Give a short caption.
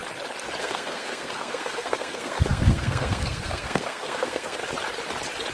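Muddy rainwater runoff streaming down a dirt trail, a steady rushing trickle.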